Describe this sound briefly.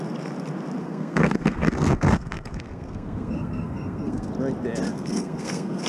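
Handheld metal-detecting pinpointer beeping in rapid runs of short, high pulses as its probe nears a buried target, over a gloved hand scraping through wet sand and pebbles.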